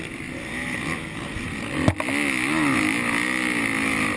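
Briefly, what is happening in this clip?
Motocross bike engine heard from a camera on the bike, revving up and down with the throttle and gear changes while racing, with wind and dirt noise on the microphone. A sharp thump comes late on.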